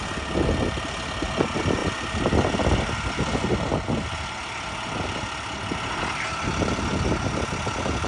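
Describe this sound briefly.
Truck engine idling, a steady hum with irregular low rumbles over it.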